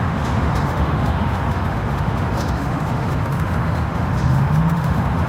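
A small flock of hens pecking at feed on the ground: a quick, uneven patter of sharp beak taps.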